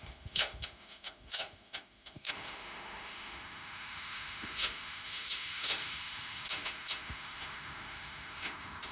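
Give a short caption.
Irregular metallic clicks, clanks and knocks of tie-downs being fastened to secure a truck on a flatbed trailer.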